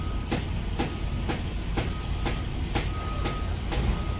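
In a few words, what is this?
excavator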